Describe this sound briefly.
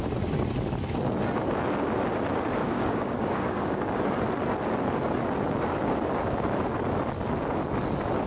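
Motorboat under way, its engine running steadily, with wind buffeting the microphone.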